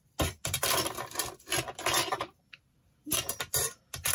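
Long aluminium ruler scraping and clinking as it is slid and set down on a cutting mat and card, in two spells of about two seconds each with sharp clicks.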